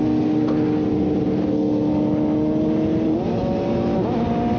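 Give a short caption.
BMW S1000RR inline-four engine pulling hard under acceleration.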